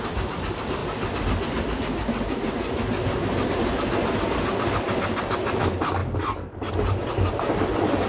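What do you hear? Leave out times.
Bachmann North Pole Special model train running steadily around a loop of track, its wheels clicking over the rails.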